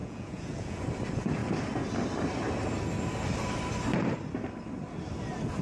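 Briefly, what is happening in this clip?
Aerial fireworks bursting in a continuous run of booms and crackles.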